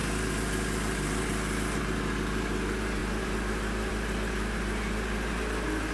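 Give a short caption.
A 2015 Kawasaki ZX-10R's inline-four engine, fitted with an Austin Racing aftermarket exhaust, idling steadily.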